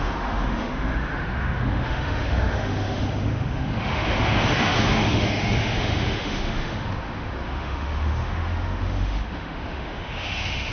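City road traffic: a steady low rumble of engines, with a vehicle passing close about three and a half to six and a half seconds in and a short hiss near the end.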